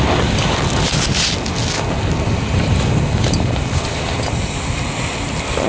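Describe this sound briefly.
Chairlift ride noise.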